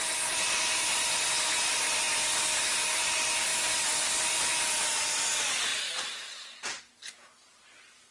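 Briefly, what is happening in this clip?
Electric drain-cleaning machine running, its rotating snake cable working through roots and sludge in a drain pipe and binding on the roots: a steady mechanical noise with a faint hum.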